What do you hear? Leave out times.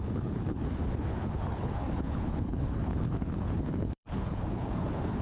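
Loud, steady wind rumble buffeting the microphone.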